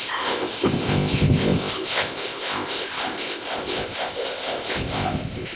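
Rhythmic rasping scrape, several even strokes a second, with low rumbling handling noise mixed in twice.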